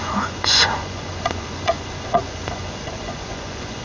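A quiet room with handling noise: a short breathy rush just under a second in, then two sharp clicks about half a second apart near the middle, from holding and steadying the paper instruction sheet in front of the camera.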